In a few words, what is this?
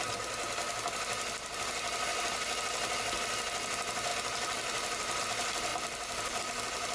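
sewing machine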